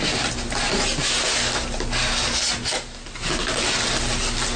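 Rustling and scraping of box packaging being handled and pulled open, with one sharp click about three seconds in.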